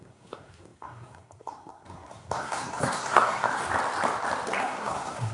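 Audience applauding: a short round of clapping that starts about two seconds in and fades out near the end.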